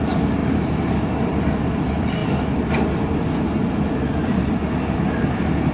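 Freight train cars rolling past on the track, a steady rumble of wheels on rail.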